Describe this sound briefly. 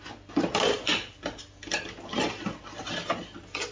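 Handling of a cardboard advent calendar and a Pringles can: a run of clicks, knocks and rustles as a door is pushed open and the can is pulled out.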